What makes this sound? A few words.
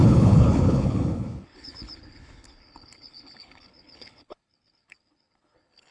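rushing noise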